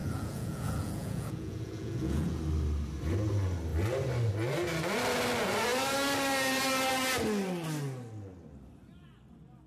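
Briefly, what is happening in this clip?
Street-race car engines revving up and down in long rises and falls.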